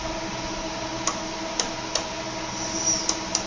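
Seven sharp, irregularly spaced clicks, as of a control switch or key being worked, starting about a second in, over a steady low electrical hum.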